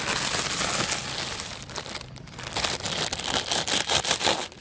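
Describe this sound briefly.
A tractor engine runs steadily with a fast, even chug.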